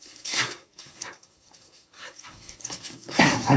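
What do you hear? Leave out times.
Two puppies play-fighting, making a string of short growls and barks.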